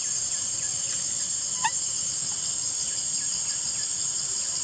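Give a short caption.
A steady, high-pitched chorus of forest insects droning without a break, with a few faint clicks over it.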